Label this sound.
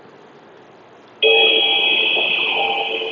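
timer chime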